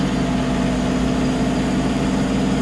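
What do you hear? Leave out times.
Wood-Mizer LT35 portable band sawmill running, its engine giving a steady drone.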